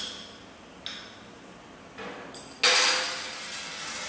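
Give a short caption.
Glass beer bottles being handled: several knocks and clinks as a bottle is lifted and moved.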